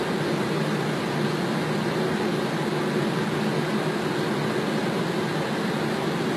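Steady flight-deck noise of an airliner on final approach: air rushing past the cockpit and engines running, an even low rumble with no change.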